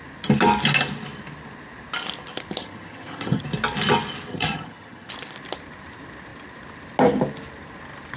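Metal tongs clinking and scraping against a stainless steel inner cooking pot as crisp fries are lifted out, in scattered short clatters with a sharper knock about seven seconds in.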